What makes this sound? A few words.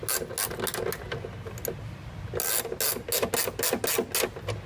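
ratchet wrench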